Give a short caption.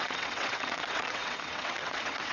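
Heavy, pouring rain falling and pattering on surfaces: a steady hiss with many small sharp drop ticks scattered through it.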